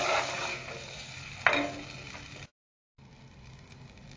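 Blended tomato and chile salsa sizzling as it fries in hot oil in a clay cazuela, stirred with a plastic spoon, with one sharp knock about halfway. The sound cuts out for half a second and comes back quieter.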